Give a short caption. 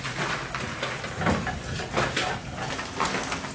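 Irregular clatter and sharp knocks of split firewood and firebricks being handled at the side stoking port of a wood-fired kiln during stoking, with a faint steady hum underneath.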